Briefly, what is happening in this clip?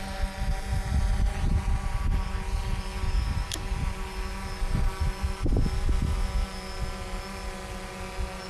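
Quadcopter drone's propellers giving a steady hum.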